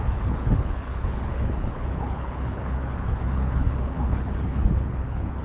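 Steady low rumble of wind on the action-camera microphone mixed with distant road traffic, with a few faint high ticks about halfway through.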